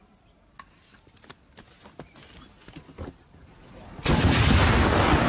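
Hand grenade detonating: a sudden loud blast about four seconds in that carries on as a rough low rumble. Before it, a few faint scattered clicks and knocks.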